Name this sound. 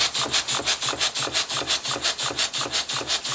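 steam engine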